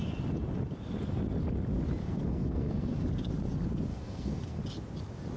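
Wind buffeting an outdoor microphone: a loud, low rumble that starts suddenly and eases somewhat after about four seconds.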